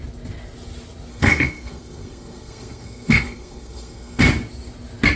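Wooden rolling pin knocking on a cutting board while pastry dough is rolled out thin: four sharp knocks at uneven intervals, a second or two apart.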